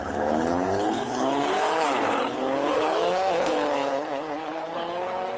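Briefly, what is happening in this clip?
A big-turbo Audi RS3 five-cylinder and a Nissan GT-R accelerating flat out side by side in a rolling half-mile race.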